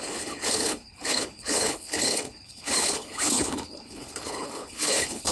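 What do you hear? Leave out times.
Laegendary Grando 1:10 RC trail crawler climbing stone steps: its electric drivetrain runs in short bursts while the tyres and chassis scrape and knock against the stone.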